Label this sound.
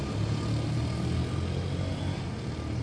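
vehicle engine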